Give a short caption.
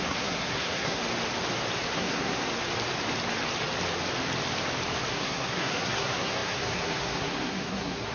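Small forest creek rushing and splashing steadily over rocks and little cascades.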